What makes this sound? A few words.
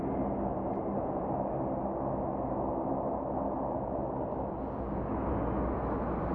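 aircraft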